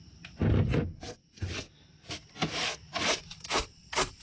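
A thump about half a second in, then a run of short scraping or rubbing strokes, about two a second.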